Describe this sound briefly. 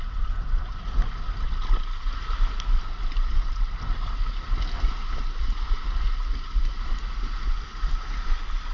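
Rushing water and heavy wind buffeting on an action camera's microphone during a water-slide ride, a steady, loud noisy rumble.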